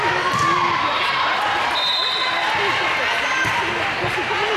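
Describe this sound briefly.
Volleyball being bumped, set and bouncing on a hardwood gym floor in a string of sharp thuds, under steady overlapping chatter of many girls' voices.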